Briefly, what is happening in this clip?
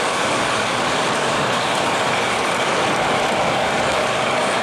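O-scale model trains running on three-rail track: a steady rolling rumble and hiss of wheels and motors.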